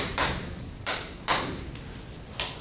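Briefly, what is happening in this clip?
Chalk writing on a blackboard.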